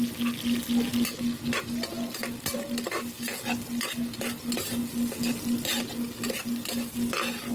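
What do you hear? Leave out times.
Chopped onion, garlic and chili sizzling in oil in a metal pot as a metal spatula stirs and scrapes them, with frequent clicks of the spatula against the pot: the aromatics being sautéed for chicken adobo. A steady low hum runs underneath.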